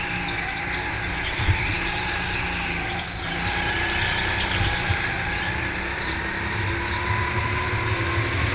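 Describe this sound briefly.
Go-kart engine heard from on board while lapping a track.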